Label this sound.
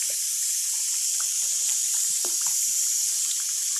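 sizzling gravy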